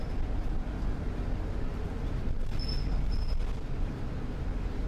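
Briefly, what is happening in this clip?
Running noise of a Solaris Urbino 12 IV city bus under way.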